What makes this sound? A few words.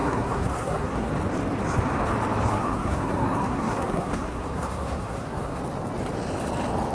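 traffic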